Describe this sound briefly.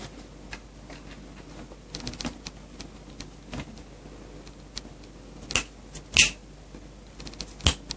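Sharp wooden clacks and taps at irregular intervals as a kitten bats at and climbs through a wooden bead maze toy, beads and blocks knocking on the wire loops and frame.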